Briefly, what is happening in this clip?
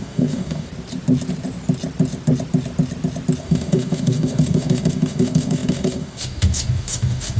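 Light metallic clicking and clinking of hand tools working a driveshaft bolt in a bench vise.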